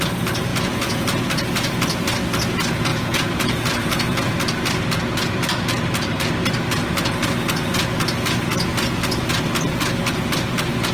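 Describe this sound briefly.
1943 Arter A3-16 rotary surface grinder running and grinding parts on its rotating chuck: a steady hum from the 10 hp spindle motor and its belt and gear drive, with a fast, regular ticking.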